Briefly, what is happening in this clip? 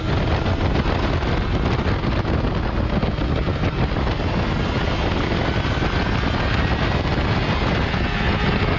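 Heavy wind rushing over the camera microphone on a 2019 Yamaha R6 sport bike at track speed, with the inline-four engine's note faint underneath.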